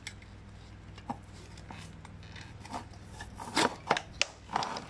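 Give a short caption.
Scattered clicks, knocks and scrapes of plastic bicycle baby-seat parts being handled and pressed together.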